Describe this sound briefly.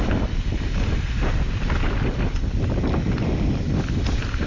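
Mountain bike riding over a loose, rocky dirt trail: wind buffets the GoPro's microphone in a steady rumble, while the knobby tyres crunch over gravel with many small clicks and rattles.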